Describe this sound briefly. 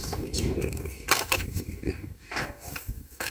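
Dry firewood branches knocking and clattering together as they are picked up and sorted by hand, a string of irregular sharp knocks.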